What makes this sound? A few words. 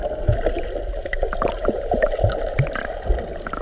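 underwater water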